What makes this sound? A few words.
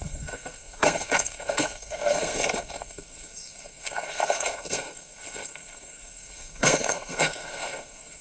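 hammer on stone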